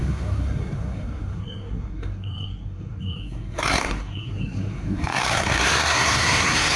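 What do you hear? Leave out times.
Corded 100 V, 620 W three-mode rotary hammer drill run free in the air.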